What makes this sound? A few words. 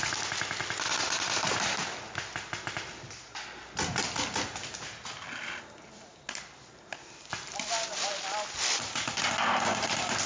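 paintball marker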